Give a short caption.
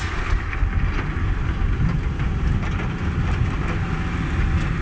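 Wind buffeting the microphone.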